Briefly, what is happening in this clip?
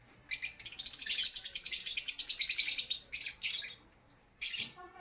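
Lovebirds chirping: a few short, sharp high chirps.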